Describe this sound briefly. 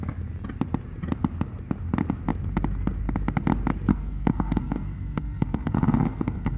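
Fireworks display: a continuous, rapid crackling and popping of many shells and sparks bursting at once.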